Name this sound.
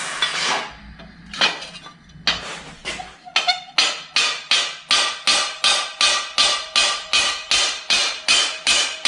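torch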